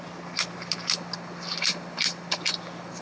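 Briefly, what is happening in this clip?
Antique repeater pocket watch chiming.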